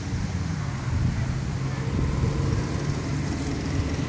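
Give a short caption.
Go-kart engines running on the track, a steady low drone whose pitch shifts a little as the karts go around.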